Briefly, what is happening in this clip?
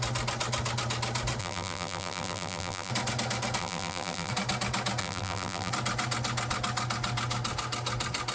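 Vintage Pfaff 130 zigzag sewing machine running steadily on its electric motor: a fast, even mechanical clatter over a constant low hum.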